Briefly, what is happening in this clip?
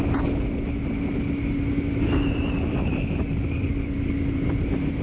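Motorcycle engine running steadily at cruising speed with wind rushing past.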